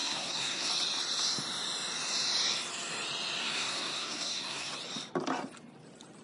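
Handheld electric heat gun blowing hot air over wet epoxy resin with a steady hiss. It stops about five seconds in with a short knock.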